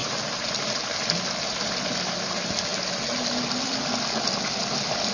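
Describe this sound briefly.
Water pouring steadily from a hose into the vessel of a polyester yarn package-dyeing machine, splashing over the yarn cones as the machine is filled with water before dyeing.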